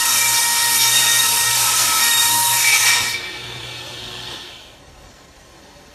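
Craftsman table saw cutting through plywood with a steady whining hiss; the cut ends suddenly about three seconds in, and the saw's hum runs on more quietly and dies away over the next second and a half.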